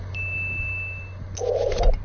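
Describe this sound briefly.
Engine of a rotary snow blower vehicle running with a steady low drone while it clears snow.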